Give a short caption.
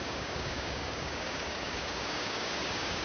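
Surf at the water's edge: a steady rush of breaking waves and foaming wash running over sand.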